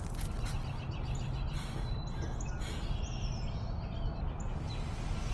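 Small birds chirping in short repeated calls over a steady low outdoor rumble.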